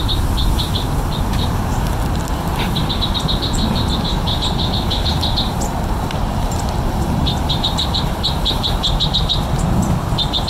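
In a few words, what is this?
animal call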